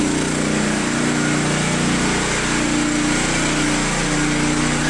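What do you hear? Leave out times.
Philking 4200 inverter generator's engine running with eco mode switched off, so it holds a raised speed; its pitch wanders a little.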